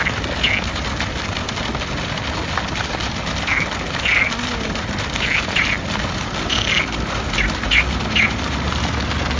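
Frogs calling from the pond: a series of short, quacking croaks at irregular intervals, coming more often and louder in the second half.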